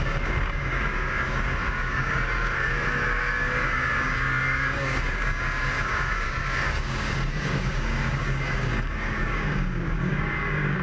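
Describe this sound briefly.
Ariel Atom's engine driven hard on a race track, its note repeatedly rising under acceleration and dropping at gear changes and braking, over a steady rush of noise in the open cockpit.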